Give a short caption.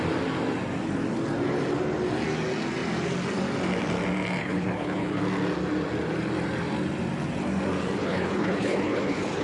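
Engines of a pack of super trucks, stock-car racing pickups, running hard as they lap a short oval. Loud and continuous, swelling and easing a little as the pack passes.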